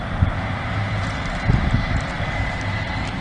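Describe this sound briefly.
Two Case IH rotary combines running steadily at a distance while harvesting soybeans: a steady engine drone with a thin high whine, and short wind gusts thumping on the microphone.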